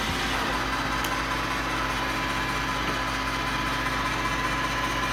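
Shark IQ and Roomba i6 robot vacuums running as they drive across a rug toward their docks: a steady, even motor hum with a few constant tones.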